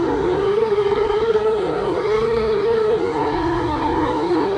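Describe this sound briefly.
Walkera Rodeo FPV quadcopter's brushless motors and propellers whining, the pitch rising and falling constantly with the throttle.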